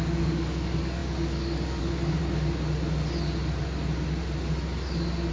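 Steady low mechanical hum of a running motor or engine, with a pitched drone that swells and fades slightly. Faint short high chirps come about every two seconds.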